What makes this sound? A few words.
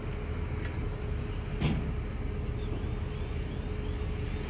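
heavy machinery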